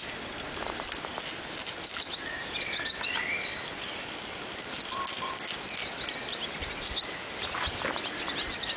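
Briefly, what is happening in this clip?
Birds chirping and twittering on and off.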